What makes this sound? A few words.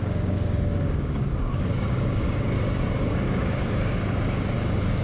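motorcycle engine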